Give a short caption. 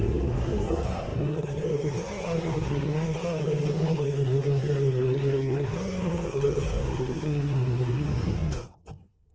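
FPV quadcopter's brushless motors and propellers whining, heard from the onboard camera, the pitch wavering up and down with the throttle.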